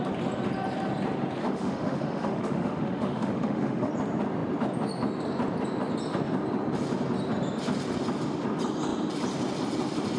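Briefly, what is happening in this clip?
Basketball arena crowd noise, a loud, steady din, with ball bounces and brief sneaker squeaks from the court over it.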